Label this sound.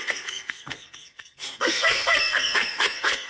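laughter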